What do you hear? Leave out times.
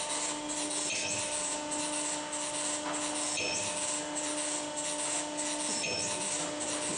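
Barwell ECO5HPlus rubber preforming machine running while preforming silicone O-ring blanks.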